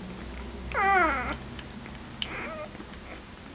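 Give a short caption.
Four-day-old Border collie puppy crying.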